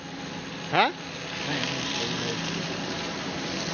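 Road traffic noise, a steady rush that grows louder from about one and a half seconds in, after a man's short questioning "huh?".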